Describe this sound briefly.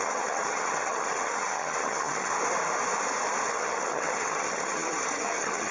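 Geyser fountain's tall water jet shooting up and falling back, a steady rushing, splashing noise of falling water that stays even throughout.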